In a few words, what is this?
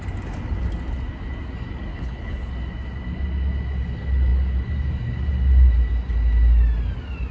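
train and traffic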